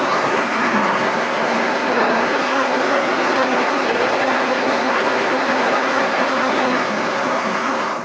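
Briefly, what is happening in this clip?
Countertop blender motor running steadily at speed, blending a full jar of cornmeal cake batter.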